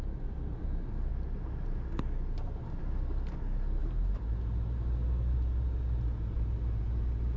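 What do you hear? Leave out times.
A vehicle travelling along a road: a steady low rumble of engine, tyres and wind, with a few faint clicks.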